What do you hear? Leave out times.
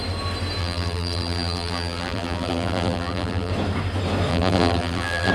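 Goods train of open freight wagons rolling slowly past, wheels and running gear rumbling over a steady low hum, with several loud metallic clanks from the wagons and brief high-pitched wheel squeals now and then.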